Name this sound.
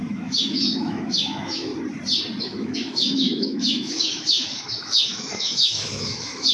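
bird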